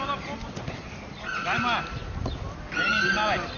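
Children shouting and calling out during a football game: three short bursts of high-pitched voices, the last near the end the loudest.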